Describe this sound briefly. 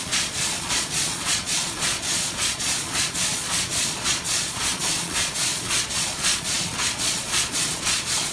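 Steam traction engine running, its exhaust chuffing in a steady, even beat with a hiss of steam between the beats.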